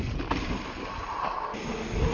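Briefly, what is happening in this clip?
Mountain bike rolling fast down a dirt trail: wind rumbling over the action-camera microphone, with tyre noise on the dirt and scattered knocks and rattles from the bike over bumps.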